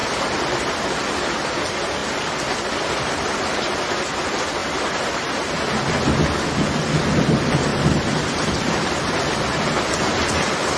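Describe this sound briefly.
Heavy rain falling steadily during a thunderstorm.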